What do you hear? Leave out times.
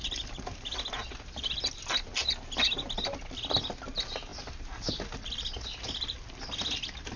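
A flock of Muscovy ducklings peeping in many short, high calls.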